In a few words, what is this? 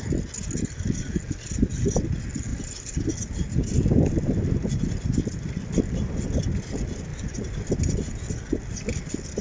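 wind noise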